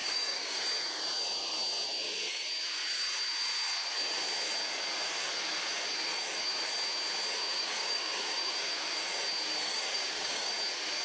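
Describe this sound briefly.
Atlas 40-volt cordless hedge trimmer running steadily as it cuts through a shrub, a constant high whine over a hiss.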